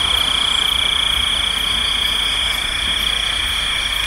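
Night-time chorus of crickets: a steady, continuous high-pitched trill, with a fainter second trill a little lower.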